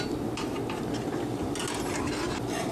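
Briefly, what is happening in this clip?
Metal floppy drive assembly and the Macintosh SE/30's sheet-metal chassis being handled and fitted together.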